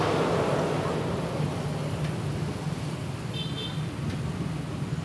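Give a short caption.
Congested street traffic heard from among slow-moving vehicles: a steady low engine drone.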